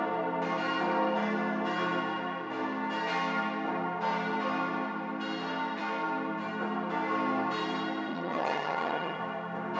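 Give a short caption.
The 1904 Rüetschi church bells of the Rorschach Reformed town church, a four-bell ring tuned F–A–c–f (an F major chord), swinging in full peal with overlapping strokes and long ringing hum.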